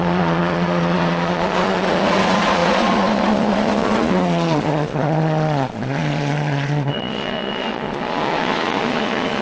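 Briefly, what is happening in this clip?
Mitsubishi Lancer WRC's turbocharged four-cylinder rally engine revving hard over several passes, its pitch climbing and dropping again and again through gear changes.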